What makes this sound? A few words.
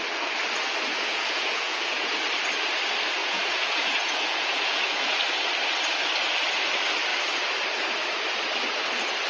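stream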